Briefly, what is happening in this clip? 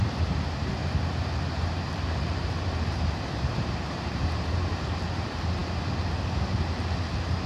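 Large fountain's water jets splashing down into the basin, a steady rushing hiss, over a low rumble.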